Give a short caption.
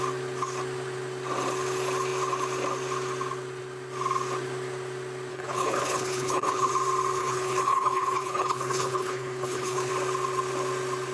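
Boxford metal lathe running with a steady motor hum while the tool of a radius turning attachment cuts a ball end on aluminium bar.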